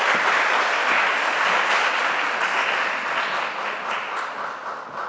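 Audience applauding, the clapping steady at first and dying away near the end.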